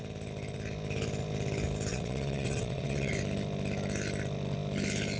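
Makita MEM232 brushcutter's 23cc engine running steadily.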